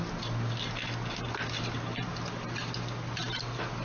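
Scattered small clicks and ticks of fingers handling a plastic double socket and pushing stranded copper wires into its screw terminals, over a faint steady low hum.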